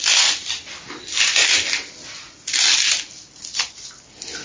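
Knife chopping a bunch of fresh parsley finely, with about four crunchy cutting strokes roughly a second apart.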